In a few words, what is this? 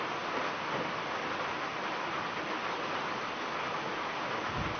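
rain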